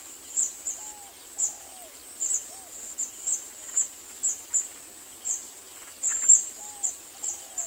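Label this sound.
chirping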